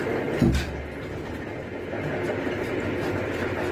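Borewell drilling rig's drum winch machinery running with a steady mechanical clatter, and one heavy thump about half a second in.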